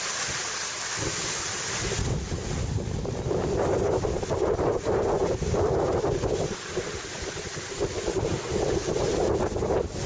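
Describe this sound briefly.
Wind rushing over the microphone of a camera carried by a downhill skier.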